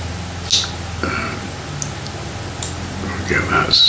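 A single sharp click a little under a second in, over a steady low room hum, followed by a few faint ticks.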